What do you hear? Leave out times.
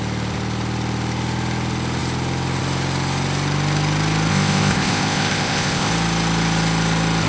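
An engine running with a regular beat that gradually quickens.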